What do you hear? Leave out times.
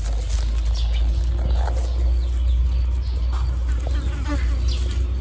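An insect buzzing faintly and steadily over a low outdoor rumble.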